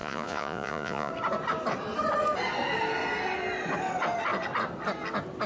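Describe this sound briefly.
Many hens clucking and roosters crowing at once, a continuous overlapping din of caged poultry.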